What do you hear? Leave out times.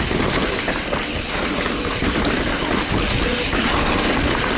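Mountain bike being ridden down a rough downhill trail: a continuous clatter and rattle of the tyres over the ground and the bike shaking, with many small uneven knocks.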